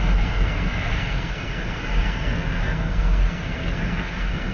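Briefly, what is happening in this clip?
Motorbike engine running on the move, with wind buffeting the microphone and a faint whine that drifts slowly up and down in pitch.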